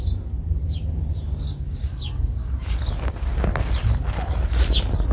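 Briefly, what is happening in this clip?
Small birds chirping in short, high, scattered calls over a low rumble.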